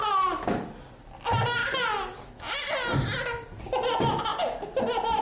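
A baby laughing hard in about five bursts of high-pitched laughter, each falling in pitch, with short breaks between them.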